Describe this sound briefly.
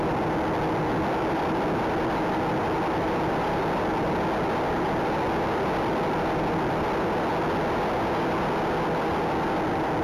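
Twin electric motors and propellers of a 1/12-scale Parkzone Mosquito RC plane, heard from its onboard cockpit camera as a steady whine over airflow noise.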